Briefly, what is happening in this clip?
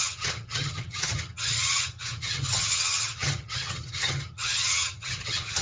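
Lego Mindstorms EV3 MindCub3r robot executing its Rubik's cube solve: the EV3 motors whir in quick short bursts with brief pauses, some rising in pitch, as the turntable spins the cube and the flipper arm tips it, plastic gears and cube layers clicking. A steady low hum runs underneath.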